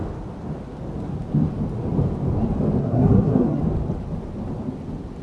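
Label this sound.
thunder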